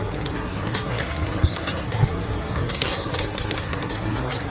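Clear plastic packaging bags crinkling and rustling as soldering iron kit parts, including the spring stand, are handled, with three short sharp taps.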